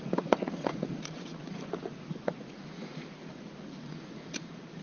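Water hyacinth stems and leaves rustling and snapping as they are pushed through: a scatter of short crackles and clicks, busiest in the first two seconds and thinning out after that.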